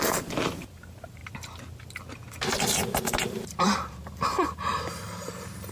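Biting into and chewing a whole Van Holten's hot pickle, close up: wet, crunchy bites, with the loudest crunching burst about two and a half to three and a half seconds in.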